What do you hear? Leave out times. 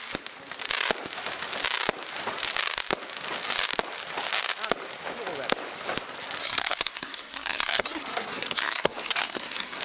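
A 36-shot 25 mm consumer firework battery firing shot after shot: repeated launch thumps and bursts, with dense crackling from gold and silver crackler stars, heard from about 80 m away.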